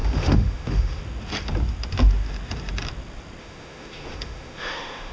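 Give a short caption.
Long PVC pipe knocking and scraping against the boat's frame as it is lowered and set in place.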